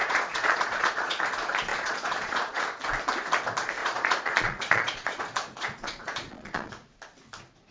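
Audience applauding with dense, irregular clapping that thins out and fades away over the last couple of seconds.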